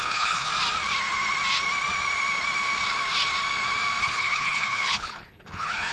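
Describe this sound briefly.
High-pitched whine of a toy RC monster truck's electric motor running at a steady speed across grass, over a low rumble with occasional clicks.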